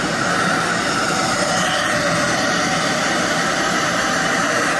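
Handheld hair dryer blowing continuously, a steady, even rushing hiss.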